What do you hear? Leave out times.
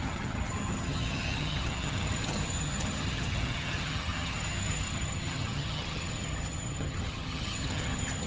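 Dockyard ambience: a steady low rumble of machinery under a faint high whine.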